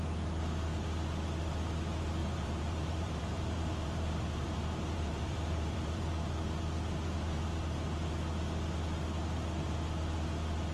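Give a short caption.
Single-engine light aircraft's piston engine and propeller running steadily in cruise flight, a constant low drone with rushing air noise over it.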